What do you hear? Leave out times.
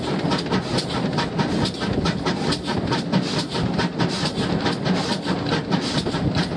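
GWR steam locomotive at work, heard from on board.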